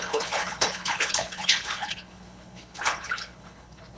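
Water splashing in a laundry tub as hands scoop water over a small dog and rub its wet coat during a bath. Irregular splashes for about two seconds, then quieter, with one more splash about three seconds in.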